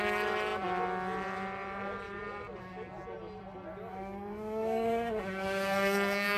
briish superbikes 2006 ... 125 qualifying ... one point stereo mic to mini disk ... date correct ... time not ...